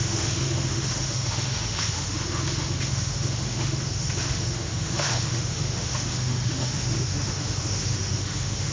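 Steady low hum of an engine running in the background, with a faint steady high insect drone and a few soft clicks.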